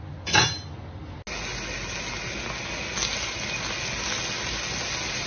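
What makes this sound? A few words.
knife chopping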